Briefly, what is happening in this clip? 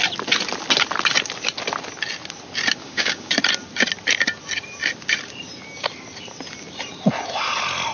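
A hand scraping and sweeping loose dry soil, with many short gritty scratches and clicks as crumbs of dirt scatter and patter down.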